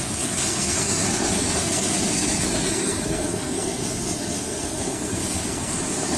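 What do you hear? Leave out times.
Long freight train of tank cars and covered hopper cars rolling past close by: the steady rumble and rattle of steel wheels on the rails, with clicks over the rail joints. It swells and eases as the cars go by.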